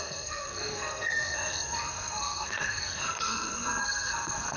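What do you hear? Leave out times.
A pack of young beagles baying as they run a rabbit, many short voices overlapping throughout, over a steady high drone of insects.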